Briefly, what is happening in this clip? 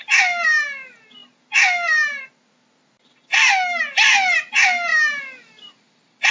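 Jackal yelping: a long series of short, high calls, each dropping sharply in pitch, given in quick bursts of three to five with short pauses between.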